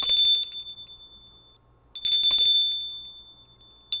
Sound effects > Objects / House appliances
BELLHand-Blue Snowball Microphone, CU Small, Metal, Ringing Nicholas Judy TDC
A small metal handbell ringing.
metal, hand, ring, bell, small, Blue-brand, handbell, Blue-Snowball